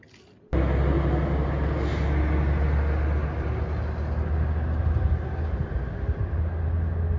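Diesel logging truck with a trailer loaded with logs driving past on the road, a loud steady engine hum with tyre and road noise that starts suddenly and fades near the end as the truck moves away.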